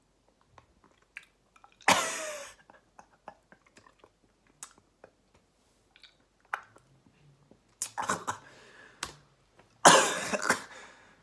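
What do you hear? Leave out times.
A man crunching and chewing Takis rolled chili tortilla chips, broken by a few coughs.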